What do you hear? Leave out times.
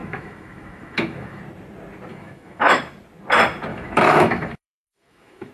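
A run of clunks and rattles from the driver's controls of a vintage tram as its controller and brake handles are worked, with several sharp knocks late on.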